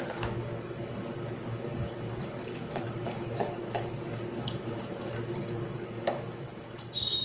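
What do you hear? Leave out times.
Steel spoon beating hung curd and powdered sugar in a stainless steel bowl.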